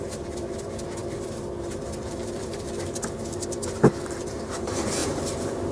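Light scratching and small clicks of wooden and metal parts being handled by gloved hands, with one sharp knock about four seconds in, over a steady low hum.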